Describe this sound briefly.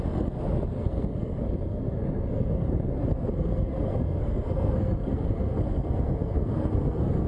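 Motorcycle riding steadily at road speed: a constant rush of wind and road noise on a camera mounted by the front wheel, with the engine running underneath.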